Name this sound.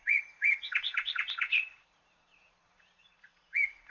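bird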